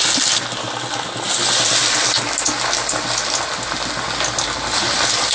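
Black chana vadai (chickpea fritters) deep-frying in hot oil in an aluminium kadai: a steady sizzle with scattered small pops and crackles, dipping briefly about half a second in.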